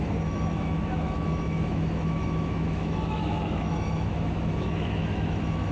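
Heavy diesel engines running steadily: a constant low hum and rumble.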